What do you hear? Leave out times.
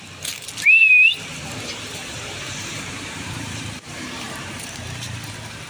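Two loud whistles, calling stray cats.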